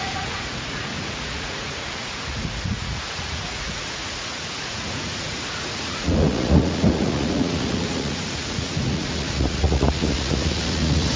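Heavy rain pouring down steadily in a thunderstorm. About six seconds in, a loud, uneven low rumble of thunder rises over the rain and keeps on.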